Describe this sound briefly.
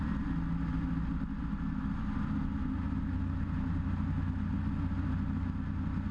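SeaRey amphibian light-sport aircraft in cruise flight: a steady engine and propeller drone heard from outside the cabin.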